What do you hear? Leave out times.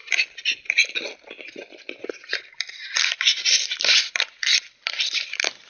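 Close handling noise from a paragliding harness: irregular rustling and scraping of straps and gear, with sharp clicks of buckles.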